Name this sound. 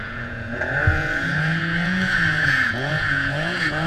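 snowmobile engine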